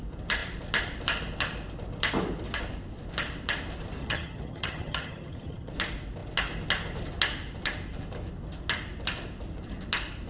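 Chalk tapping and scraping on a blackboard as a formula is written out, in many short, irregular strokes.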